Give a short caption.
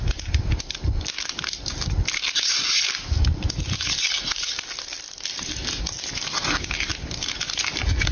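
Hands unwrapping a Cadbury Dairy Milk Silk Bubbly chocolate bar: the wrapper tears and the gold foil crinkles as it is peeled back. It makes a close, continuous run of crackles and rustles.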